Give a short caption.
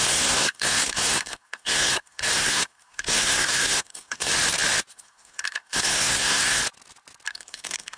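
Wooden hand-plane body rubbed back and forth on sandpaper laid flat on a hard slab.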